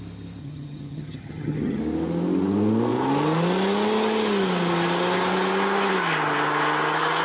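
Porsche Panamera Diesel's 3.0 V6 turbodiesel through a straight-through cat-back exhaust, idling and then pulling away hard at about a second in. The note climbs in pitch for a couple of seconds, holds, then steps down near the end as the gearbox changes up.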